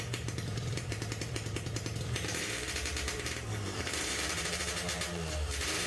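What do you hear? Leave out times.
Yamaha RX-King's two-stroke single-cylinder engine running.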